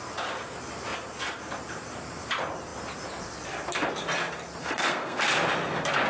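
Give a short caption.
Irregular knocks, taps and rattles of work on corrugated metal roofing sheets.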